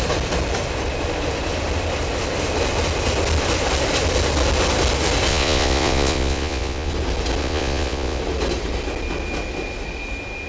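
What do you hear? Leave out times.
Norfolk Southern coal train's hopper cars rolling over a steel girder railway bridge.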